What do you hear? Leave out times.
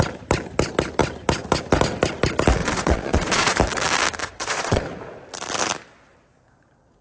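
A 32-shot angled consumer fireworks cake firing.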